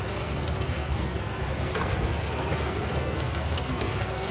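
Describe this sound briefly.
Boat engine running steadily under way, with water rushing and wind noise.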